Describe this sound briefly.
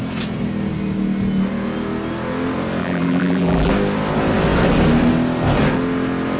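Aston Martin GT4 race car engine heard from inside the cockpit at full racing pace, its pitch climbing under acceleration and dropping several times as the car brakes and shifts for corners.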